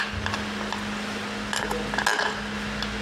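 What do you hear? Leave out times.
Steel bolts clinking and clicking as they are picked up and set by hand into the bolt holes of a manual gearbox's rear cover: a scatter of short, sharp metallic ticks, some in quick little clusters, over a steady low background hum.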